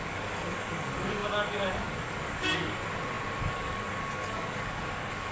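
Steady outdoor background noise of a gathering with faint voices, and a short toot about two and a half seconds in.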